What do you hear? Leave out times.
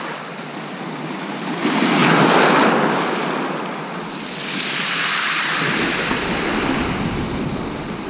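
Small waves breaking and washing up and back over a shingle beach.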